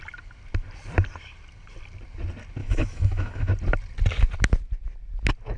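Seawater sloshing and splashing against a waterproofed GoPro held at the sea surface, with irregular knocks and low buffeting on the microphone. About five seconds in the sound turns briefly dull, as when the camera dips under the water.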